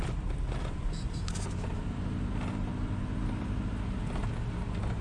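Ford Super Duty pickup driving on a gravel road, heard from inside the cab: a steady low engine and tyre hum, with a few clicks and knocks in the first two seconds.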